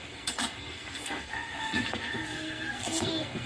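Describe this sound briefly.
Kitchen knife chopping green mango on a wooden cutting board.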